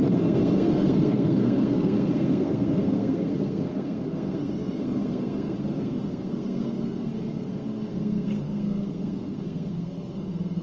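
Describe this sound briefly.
Cabin noise of a Boeing 737-800 on its landing rollout.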